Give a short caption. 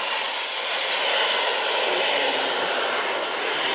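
Twin model turbine jet engines of a 1/16-scale RC Airbus A330-200 running at taxi power, a loud hiss with a high whine.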